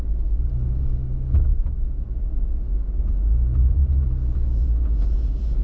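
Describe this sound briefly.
Off-road vehicle's engine running at low speed with a steady low rumble while crawling over a rocky trail.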